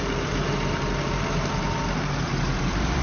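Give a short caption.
Diesel engines of a New Holland tractor and a JCB loading shovel running steadily, with a few sharp knocks.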